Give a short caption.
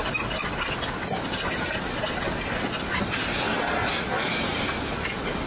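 Small scattered ticks and clicks as a wire and a soldering iron are handled at a turntable motor's solder terminal.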